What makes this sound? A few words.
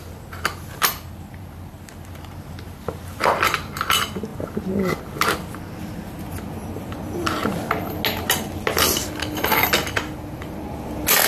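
hammer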